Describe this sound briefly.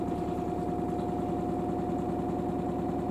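LG AiDD Steam F4V910BTSE direct-drive washing machine in its final spin, running at a steady speed.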